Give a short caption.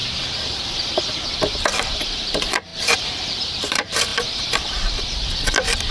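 Chef's knife slicing red pepper strips on a wooden cutting board.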